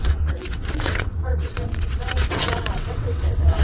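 Paper sleeves of 45 rpm records rustling and scraping as they are flipped through by hand, with faint talk in the background.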